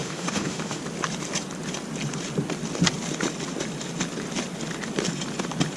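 A fish thrashing in a landing net lifted out of the water, giving a scatter of irregular splashes, drips and slaps.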